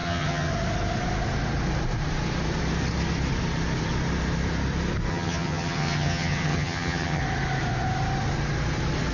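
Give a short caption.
Go-kart driven at speed around an indoor track, heard from on board: a steady loud motor and rumble, with a wavering whine that rises and falls several times through the corners.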